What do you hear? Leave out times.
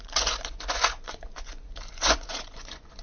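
A Panini Spectra football card pack's wrapper being torn open and crinkled by hand.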